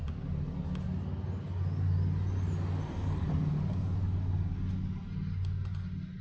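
Motor vehicle engine running close by with a low hum, growing louder toward the middle and fading near the end, as a car passes on the street.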